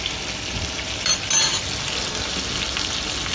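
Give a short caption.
Filet mignon steaks frying in a pan of foaming butter sauce, a steady sizzle.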